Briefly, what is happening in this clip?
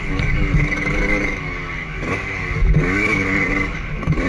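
2003 Suzuki RM 250's single-cylinder two-stroke engine, heard from on the bike, revving hard and backing off again and again, its pitch climbing and falling with each burst of throttle.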